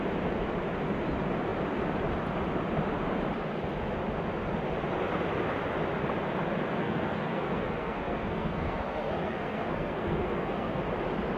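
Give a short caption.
Small ocean waves breaking and washing up over the shallows, a steady rushing surf noise.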